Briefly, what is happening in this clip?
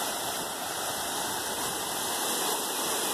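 A creek in flood, running high over its banks with a steady rush of fast water.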